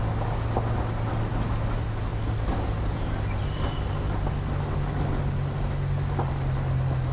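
Vehicle engine running steadily at low revs while driving slowly on a gravel dirt road, with tyres crunching on gravel and occasional small stone knocks. The engine note rises a little about three and a half seconds in.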